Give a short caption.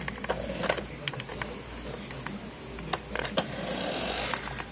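Scattered light clicks and rubbing from handling.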